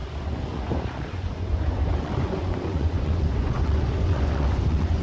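The B-17G Flying Fortress's Wright R-1820 Cyclone radial engines running at low taxi power, a deep rumble that slowly grows louder, with wind buffeting the microphone.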